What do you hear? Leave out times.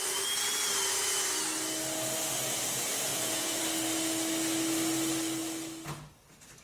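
Cordless drill running at speed, boring pocket holes in wood through a pocket-hole jig, with a shop vacuum running on the jig's dust hose.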